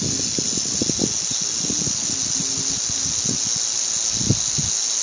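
Timber rattlesnake rattling in a steady high buzz that does not let up. A single knock sounds near the end.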